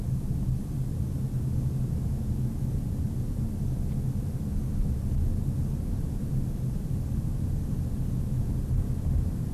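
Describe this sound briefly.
A car driving along a road: a steady low rumble of tyre and engine noise.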